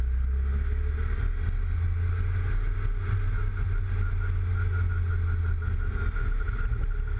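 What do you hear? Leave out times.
Mk3 VW Golf driving along a street, heard from a camera mounted low beside the front wheel: heavy wind buffeting on the microphone, which the owner blames on the roof racks, over steady engine and tyre noise.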